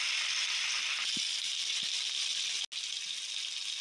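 Oil sizzling steadily around chicken tikka skewers frying in a pan over low-to-medium heat. The sizzle breaks off for an instant about three seconds in, then carries on a little softer.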